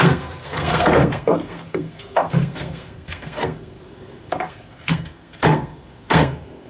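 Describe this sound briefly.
Mallet blows on a plywood boat bulkhead, knocking a test-fitted piece back apart.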